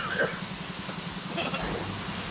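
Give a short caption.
Metal ladle stirring and scraping in a wok of curry-powder sauce over a gas burner, with scattered clinks of the ladle on the wok and light sizzling over a steady burner hum.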